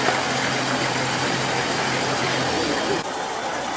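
Outdoor noise with a motor running steadily underneath, its low hum stopping about three seconds in.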